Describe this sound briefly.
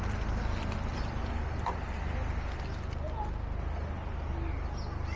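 Outdoor street ambience: a steady low rumble of distant traffic.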